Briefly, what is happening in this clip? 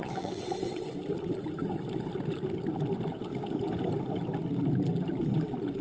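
Underwater sound heard through a GoPro housing: a steady muffled bubbling and gurgling of water.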